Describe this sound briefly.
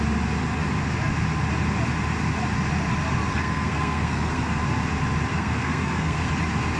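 JCB JS205 tracked excavator's diesel engine running steadily as the machine loads itself onto a flatbed truck.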